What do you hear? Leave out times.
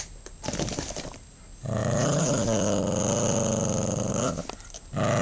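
Small dog growling in several bouts while playing tug-of-war with a plush toy: a play growl. A few sharp clicks stand out above the growling.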